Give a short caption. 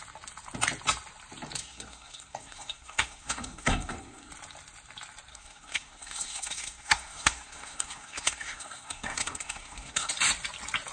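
Eggs frying in oil in a non-stick frying pan.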